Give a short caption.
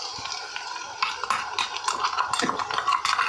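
A metal spoon scraping and clinking against a steel bowl and the rim of an aluminium pan as tomato paste is scraped out into frying onions.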